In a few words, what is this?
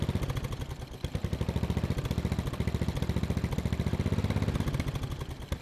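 lawn mower engine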